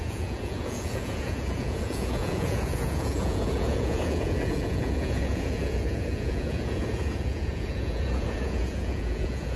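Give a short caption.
Freight train of tank cars and lumber-loaded flatcars rolling past close by: a steady rumble of steel wheels on the rails.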